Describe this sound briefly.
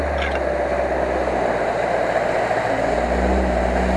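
Asia Rocsta 4x4's engine running under load through deep mud and water, with a steady low rumble.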